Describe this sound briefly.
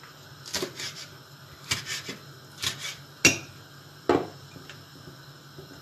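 Scattered sharp clicks and knocks.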